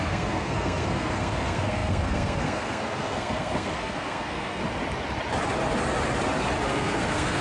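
Steady road traffic noise of an airport terminal roadway, changing abruptly about five seconds in to closer, louder and brighter traffic sound at the curbside.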